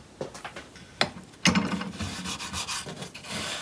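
Hand rubbing over glued-up pallet-wood boards, feeling the ends for evenness. A couple of light taps come first, then a soft, steady rubbing in the second half.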